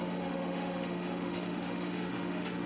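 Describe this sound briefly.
Engine-driven Frick circular sawmill running steadily, a constant engine drone.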